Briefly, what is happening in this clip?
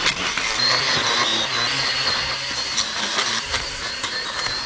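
Powered lawn edger running with a steady high whine, its spinning blade cutting grass along the edge of a concrete footpath, with many small ticks of grit and debris.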